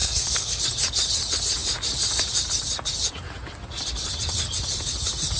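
Insects buzzing in a steady, high-pitched chorus that drops out for about half a second around three seconds in, over a low rumble.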